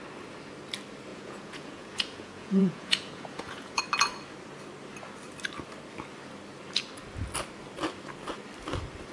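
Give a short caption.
A person eating spicy instant noodles close to a clip-on microphone.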